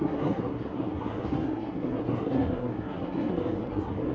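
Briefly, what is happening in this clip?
Interior running sound of a JR East E231 series 800-subseries commuter train at steady speed: an even rumble of wheels on rail with a faint steady tone running through it.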